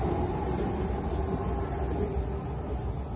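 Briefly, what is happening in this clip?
RER B MI79 electric multiple unit pulling out of the station.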